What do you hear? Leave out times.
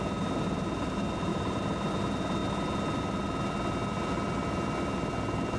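Military helicopter running: steady rotor and turbine noise with several constant whining tones, changing in character a few times.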